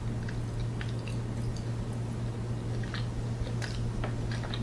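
Mouth sounds of someone chewing chicken wings close to the microphone: soft, irregular small clicks and smacks over a steady low hum.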